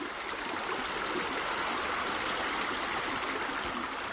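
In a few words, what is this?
water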